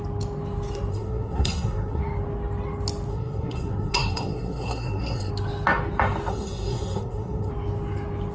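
Cutlery clinking and scraping against a bowl during a meal, with scattered light clicks and two sharp clinks about five and a half seconds in, over a steady low electrical hum.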